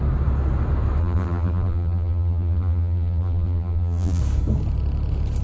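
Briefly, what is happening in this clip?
Car's engine and road rumble heard from inside the cabin while creeping in stop-and-go traffic.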